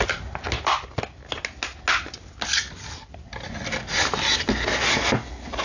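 A plastic Blu-ray case handled and turned over in the hands: a run of small clicks and knocks of plastic, with a longer rubbing, sliding sound from about four seconds in.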